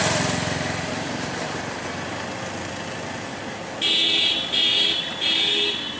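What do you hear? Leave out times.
Road traffic.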